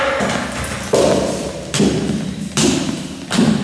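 Footsteps climbing stairs: four thudding steps, a little under a second apart.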